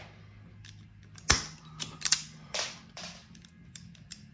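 Self-adjusting wire strippers snapping as they strip insulation from cable cores: a string of sharp clicks, the loudest about one and a half seconds in.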